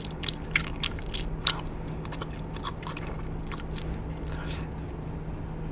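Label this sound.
gum chewing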